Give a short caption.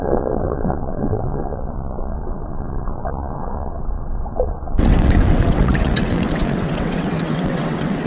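Muffled, irregular splashing and water noise of a hooked trout thrashing at the surface as it is reeled in close.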